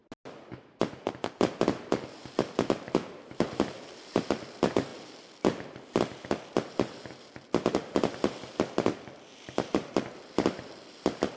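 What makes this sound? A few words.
fireworks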